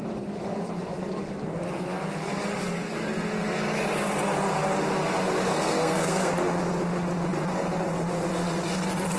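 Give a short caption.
A pack of FAC1600-class autocross cars racing on a dirt oval, several engines running hard at once.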